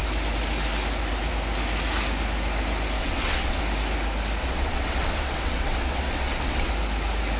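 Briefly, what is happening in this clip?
Steady, loud drone of the heavy pump engine unloading a sand barge, with water and sand slurry rushing through hoses and pipe.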